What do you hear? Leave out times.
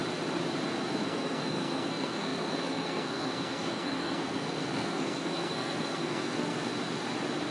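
Steady noise of process machinery running in a chemical plant workshop, with a constant high whine over a low hum.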